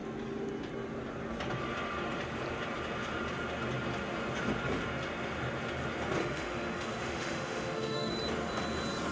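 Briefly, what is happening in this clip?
Colour office copier starting a copy job: a few short faint beeps and clicks.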